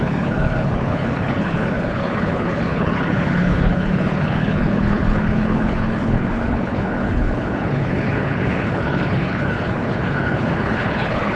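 Steady rumble of a distant Boeing 757's jet engines at taxi power, with a low hum that swells and fades in the middle. A run of short high beeps like a vehicle's reversing alarm sounds at the start and again later on.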